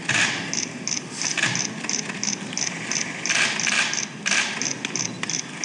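A run of high, evenly spaced ticks, about three a second, with a few short rustles and sharp clicks: press cameras firing during a photo moment.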